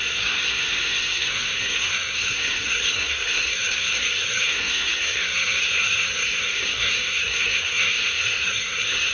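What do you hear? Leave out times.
Steady wind and road noise rushing over a roof-mounted GoPro on a car driving at speed.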